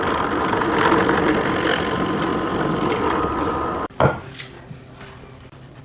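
A power tool running steadily, cutting off abruptly about three and a half seconds in, followed at once by a single sharp knock.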